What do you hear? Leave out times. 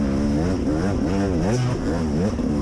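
Motocross dirt bike engines at race pace, revving up and falling back again and again.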